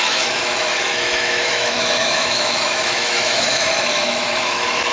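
Electric hand mixer running steadily, its beaters whirring through batter in a bowl.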